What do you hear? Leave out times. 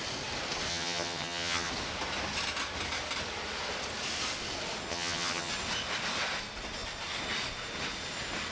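Freight train's covered grain hopper cars rolling past close by: a steady loud rush of steel wheels on rail, with repeated clicks as the wheels cross the rail joints.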